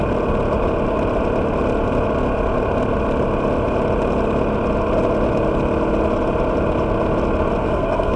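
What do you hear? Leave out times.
Freshly overhauled motorcycle engine running at a steady cruising speed, heard from on board inside a road tunnel, its note holding one pitch over a low rumble.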